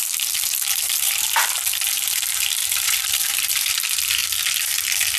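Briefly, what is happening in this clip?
Mustard seeds sizzling and crackling in hot oil, a dense run of tiny pops: the tempering (vaghar) for dal, with the oil hot enough for the seeds to splutter.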